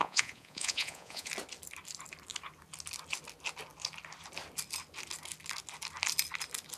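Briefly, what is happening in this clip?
A cat crunching dry kibble.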